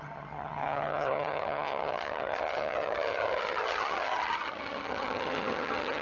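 Swiss Air Force F/A-18 Hornet's twin General Electric F404 jet engines roaring as the fighter passes close overhead. The noise swells about half a second in and stays loud, with a sweeping, phasing whoosh as it goes by.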